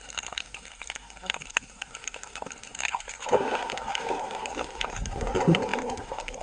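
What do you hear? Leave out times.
Underwater sound on a shallow reef: a constant fine crackling.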